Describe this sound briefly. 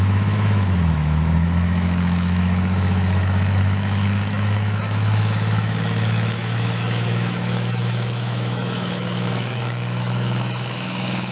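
Farm tractor's diesel engine running hard at steady high revs under heavy load while dragging a weighted pulling sled.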